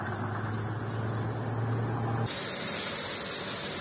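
A steady low hum, then about two and a half seconds in a loud hiss of compressed air starts suddenly: a gravity-feed paint spray gun spraying.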